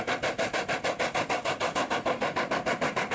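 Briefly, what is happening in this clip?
Steam-hauled train, behind LMS Black Five locomotive 45212, passing close by with a loud, fast, even rhythmic beat.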